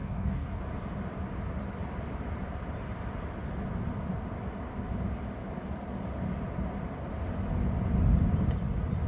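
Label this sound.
wind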